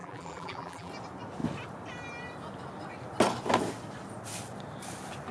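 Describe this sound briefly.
Microfiber towel wiping rubbing alcohol over a carbon fiber car hood: faint soft swishes over a steady background hum.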